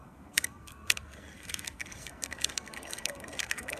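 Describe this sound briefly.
Spinning reel being worked during a short cast and retrieve.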